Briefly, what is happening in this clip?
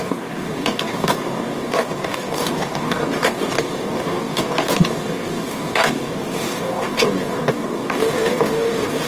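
Cardboard box being opened by hand: a knife cutting through packing tape and the cardboard flaps being pulled open, heard as scattered sharp clicks, crackles and scrapes over a faint steady hum.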